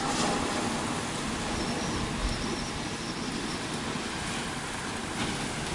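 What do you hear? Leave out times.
Storm rain and gusting wind: a steady hiss with a restless low rumble that swells a little now and then, and a few sharp ticks scattered through it.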